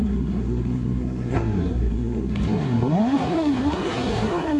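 A Suzuki Hayabusa's engine idles steadily. About halfway through, a BMW S1000RR's inline-four takes over and is revved twice in quick succession, its pitch rising and falling back each time.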